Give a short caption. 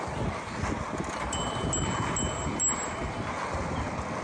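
Wind buffeting the microphone on a moving bicycle.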